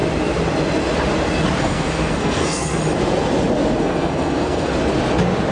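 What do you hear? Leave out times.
Freight train of enclosed auto-rack cars rolling past close by: a steady rumble of steel wheels on the rails, with a few brief sharp high sounds.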